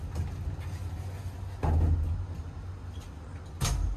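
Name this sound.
thump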